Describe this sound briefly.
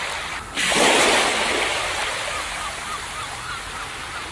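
Ocean surf washing onto a beach: a hiss that swells and fades.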